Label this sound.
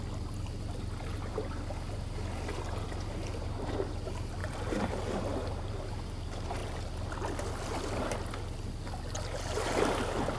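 waves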